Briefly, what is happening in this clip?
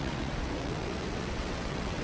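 Simulated Saturn V rocket launch sound from an augmented-reality app: steady engine noise, heaviest in the low end.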